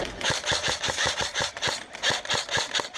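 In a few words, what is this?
airsoft gun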